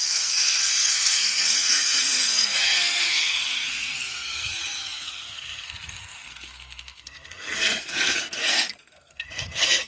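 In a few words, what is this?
power tool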